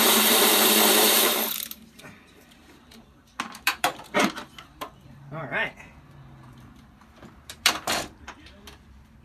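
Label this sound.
power tool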